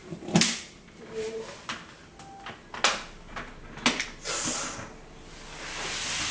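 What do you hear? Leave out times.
Light knocks and clicks of small plastic household items and a cord being handled and put into a plastic storage bin.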